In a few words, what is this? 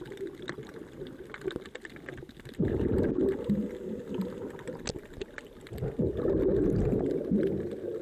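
scuba regulator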